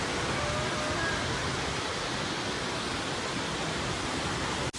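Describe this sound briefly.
Steady rushing of water cascading down the terraced concrete steps of a large outdoor fountain.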